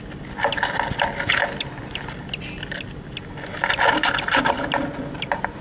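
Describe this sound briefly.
Budgerigars in a nest box.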